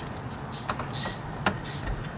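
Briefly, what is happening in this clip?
Hand tool clicking and scraping against fasteners and the plastic under tray beneath a car as the tray is unfastened: irregular sharp clicks with a few short scrapes.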